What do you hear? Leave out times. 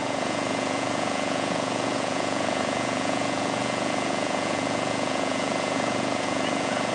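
Steady hum of running engines with several constant tones.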